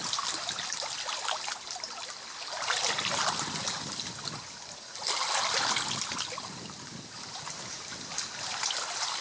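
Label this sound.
water lapping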